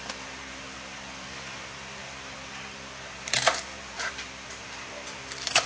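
A kitchen knife cutting through bok choy stalks onto a plastic cutting board: a few sharp chops, the first about three and a half seconds in and the loudest near the end. Under them runs a steady low hum.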